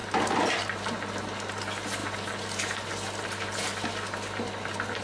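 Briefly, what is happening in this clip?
Water boiling in a cooking pot around pieces of catfish and plantain, a steady bubbling over a low hum.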